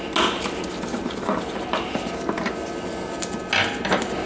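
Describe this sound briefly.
Screwdriver working the screws of a portable generator's plastic air-filter cover: scattered small clicks, scrapes and knocks.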